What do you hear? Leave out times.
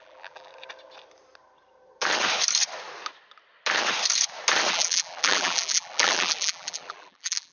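Remington 870 Marine Magnum pump-action 12-gauge shotgun firing 3-inch magnum slugs.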